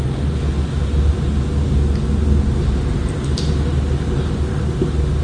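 Steady low background rumble with faint hiss, and a couple of faint clicks, one shortly after the start and one about three and a half seconds in.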